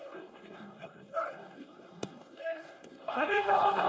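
Footballers' voices calling and shouting on the pitch, scattered at first and louder near the end. A single sharp thud about two seconds in.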